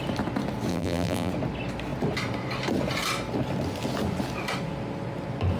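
Scissors slitting packing tape on a cardboard box, then the cardboard flaps being pulled open, with scratching and rustling and a few sharp knocks, the loudest one near the end.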